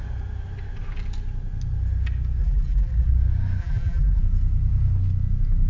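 Low rumbling drone that swells steadily louder, with a few faint clicks, and a deep thud near the end that begins a slow pulsing beat, like a tension-building film score.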